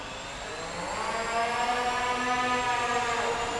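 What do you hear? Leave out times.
Small electric motor and propeller of an indoor RC foam plane whining in flight.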